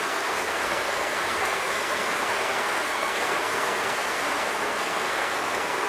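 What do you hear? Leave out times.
Heavy rain pouring down: a loud, steady hiss that does not let up.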